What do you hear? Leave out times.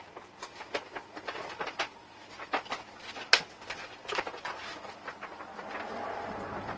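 Paper backing being peeled off a sheet of self-adhesive black vinyl and the sheet handled: faint scattered crackles and crinkles.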